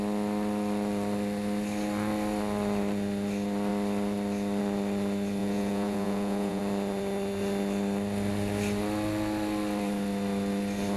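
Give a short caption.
HobbyZone Champ micro RC plane's small electric motor and propeller whining, heard close up from a camera mounted on the plane. A steady, loud buzzing pitch that wavers slightly as the plane flies.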